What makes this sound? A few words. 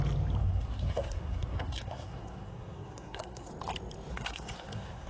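boat motor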